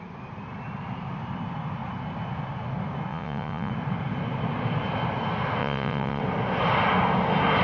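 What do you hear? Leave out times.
Embraer regional jet's turbofan engines spooling up.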